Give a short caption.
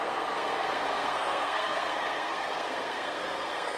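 Mitsubishi Canter trucks driving up a long incline: steady diesel engine and road noise.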